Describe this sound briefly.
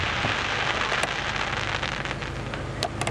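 Aerial firework shells bursting overhead.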